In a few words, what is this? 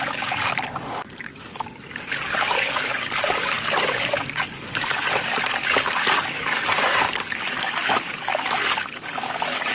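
sand crumbling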